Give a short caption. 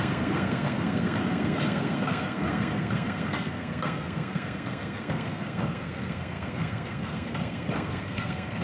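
Diesel-hauled train running on the line: a loud, steady rumble with wheels clicking over rail joints.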